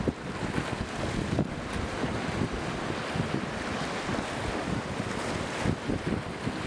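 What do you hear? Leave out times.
Choppy surf washing and breaking toward the shore, with strong wind buffeting the microphone in irregular low rumbles.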